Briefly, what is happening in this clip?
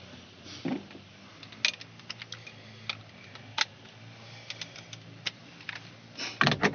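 Light clicks and knocks of tools being handled.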